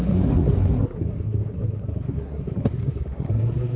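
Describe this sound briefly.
Predator 670 cc V-twin engine in a golf cart, heard from the driver's seat while driving. It runs hard in long stretches and eases off in between as the throttle is opened and closed.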